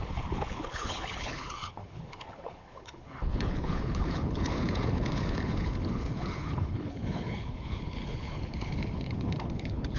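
Wind buffeting the microphone over open water, with water moving around a small aluminium boat's hull. The wind drops away for about a second and a half, one and a half seconds in, then picks up again, with a few light clicks.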